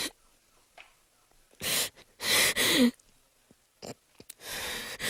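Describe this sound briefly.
A woman weeping quietly: shaky, breathy sobs and sighs in short separate bursts.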